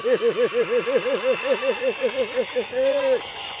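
A voice warbling in quick, even pulses, about seven a second, then holding one steady note briefly near the end.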